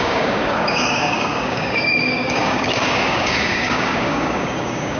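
Badminton rally: rackets striking the shuttlecock in several sharp hits, the loudest about three seconds in, with short shoe squeaks on the court floor. The sounds echo in a large hall.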